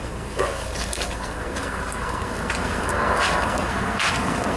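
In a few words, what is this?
dog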